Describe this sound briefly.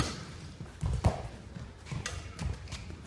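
Badminton rally.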